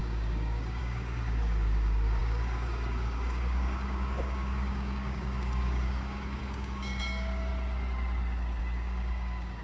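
Hino concrete mixer truck's diesel engine running at low revs as the truck creeps forward, a deep steady rumble. A short higher tone sounds about six and a half seconds in, and the sound fades near the end.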